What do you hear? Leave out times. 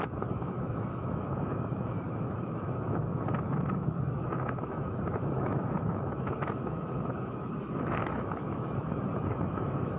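Wind rushing over the microphone of a moving motor scooter, with the scooter's running and road noise steady underneath.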